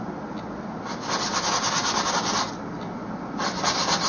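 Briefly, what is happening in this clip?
Bristle brush scrubbing oil paint onto a canvas in bouts of quick back-and-forth strokes, with short pauses between bouts. A steady low hum runs underneath.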